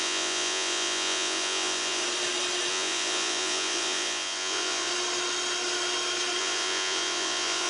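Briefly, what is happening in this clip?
Bee vacuum running steadily as it sucks up a honey bee swarm through a PVC pipe nozzle: a constant rush of air with a fixed pitched motor hum.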